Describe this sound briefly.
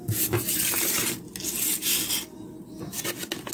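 Clear plastic card sleeves and paper packaging crinkling and rustling in the hands as photocards are unwrapped and set down, in irregular bursts with a few light clicks.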